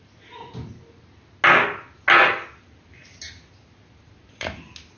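Two sharp knocks on a tabletop about half a second apart, hard objects being handled and set down, with a few faint plastic clicks around them as an ice-pop mould is filled and handled.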